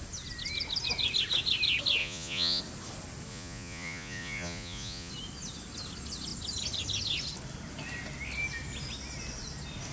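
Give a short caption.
Birds chirping and calling outdoors.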